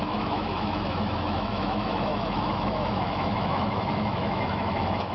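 Pickup truck engine idling as the truck rolls slowly past, a steady low hum.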